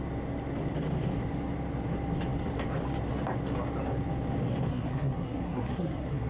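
Super Hakuto diesel limited express heard from inside the passenger car while running: a steady rumble of wheels on rail under a faint constant hum, with a few sharp clicks from the wheels on the track.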